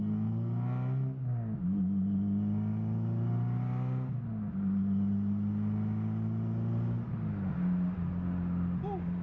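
Honda Civic Si's 2.4-litre four-cylinder engine, heard from inside the cabin, pulling hard under acceleration. It is shifted up through the manual gearbox three times, at about one and a half, four and a half and seven and a half seconds in: each time the engine note climbs, drops sharply at the shift, then rises or holds again.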